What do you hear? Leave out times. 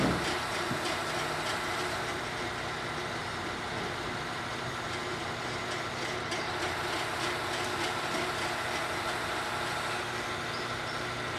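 Small engine of a motorized power sprayer running steadily at a constant speed, pumping termiticide through a hose to a soil-injection rod.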